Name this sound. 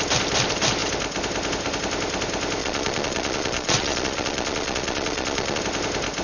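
machine gun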